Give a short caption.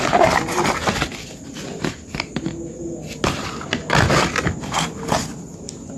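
Cardboard phone box and paper packaging being handled: irregular rustling and crinkling with scattered sharp clicks and knocks as the box is unpacked.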